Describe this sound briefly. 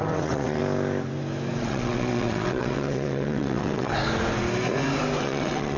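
MBK Booster's 50cc two-stroke scooter engine running under way.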